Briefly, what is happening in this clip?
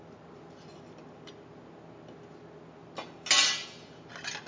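Steel bracket pieces being shifted and set down on a steel welding table: a few metal clinks and knocks with a short scrape.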